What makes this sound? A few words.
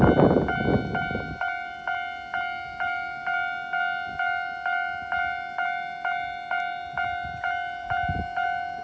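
level crossing bell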